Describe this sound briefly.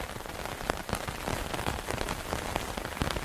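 Chicken, steak and noodles sizzling in a frying pan on a gas camping stove, with a fork clicking and scraping in the pan shortly before a sudden cut.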